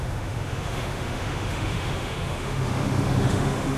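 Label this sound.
traffic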